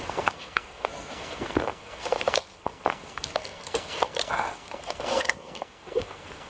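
Close-miked sipping through a drinking straw from a plastic cup, with the straw stirred in the cup partway through: brief slurps amid a run of small clicks and rattles.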